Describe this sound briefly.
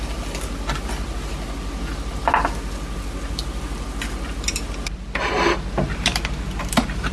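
Kitchen handling sounds over a steady low hum: scattered clicks and taps of utensils and a plate.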